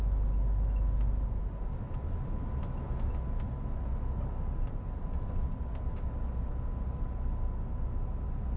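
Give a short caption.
MAN TGX semi truck on the move: a steady low engine and road rumble, heaviest at the bottom end.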